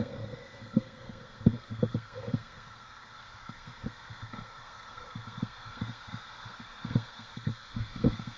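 Muffled, irregular low thumps and knocks, a few a second, from a mountain bike jolting over rough ground, picked up through an action camera, over a faint steady hum.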